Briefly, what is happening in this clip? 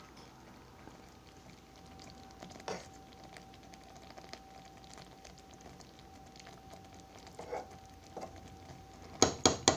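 Chicken breasts in a cream of chicken soup and sour cream sauce simmering in a skillet, with faint, scattered bubbling and popping over a steady faint hum.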